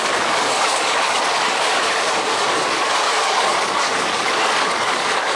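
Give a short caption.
Indian Railways ICF-type passenger coaches running past at close range, a steady loud rush of wheels clattering on the rails.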